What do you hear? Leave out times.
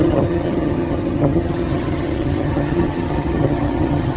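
Boat engine running steadily at cruising speed.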